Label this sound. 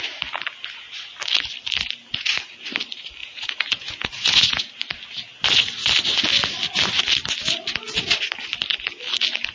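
handling noise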